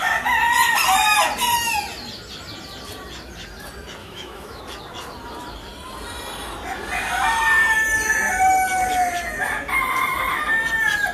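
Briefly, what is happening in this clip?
Roosters crowing several times.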